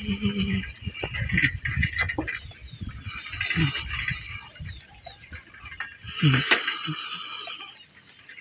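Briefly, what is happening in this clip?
Insects chirring steadily at a high pitch in a rural outdoor setting, over low rumbling bumps from a camera carried along a path.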